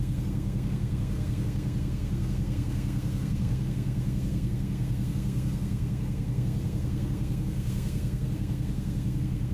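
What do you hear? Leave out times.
A fishing vessel's engine running steadily under way: an even, deep drone with no change in speed, with a few faint swishes of higher noise over it.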